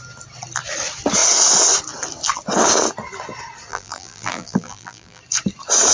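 Close-miked eating sounds: three loud slurps, about a second in, around two and a half seconds in, and near the end, the last drawing thin rice vermicelli noodles into the mouth, with small wet chewing clicks between.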